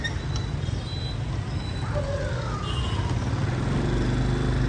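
Street traffic with vehicle engines running, a steady low rumble that grows a little louder past the middle.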